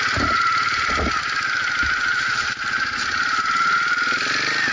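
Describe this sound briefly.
Trials motorcycle engine running under constantly changing throttle, its pitch rising and falling, with scattered knocks from the bike over rough ground.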